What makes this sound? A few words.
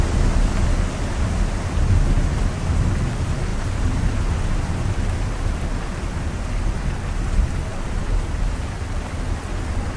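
thunderstorm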